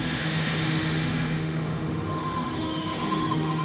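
Sydney Trains Waratah A-set electric train starting to pull away from an underground platform: a steady electrical hum with hiss, and a thin, steady high whine that comes in about two seconds in.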